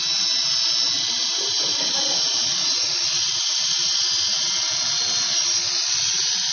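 Electric animal clippers running steadily as they shave a cat's fur, a constant buzzing whine with a high hiss.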